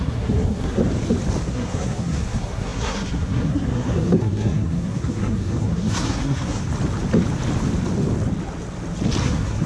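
Wind buffeting the microphone over water rushing along the hull of a llaut being rowed, with a swish from the crew's oars about every three seconds.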